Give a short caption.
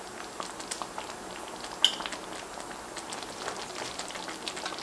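Thick butternut squash sauce simmering around meatballs in an enameled cast-iron braiser, with small bubbles popping and ticking steadily.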